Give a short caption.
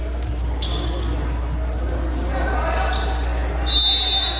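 Indoor gym sound at a volleyball game: crowd chatter with a ball bouncing and knocking on the court floor.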